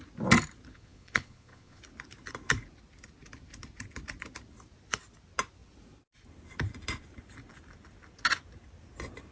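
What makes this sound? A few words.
acrylic plate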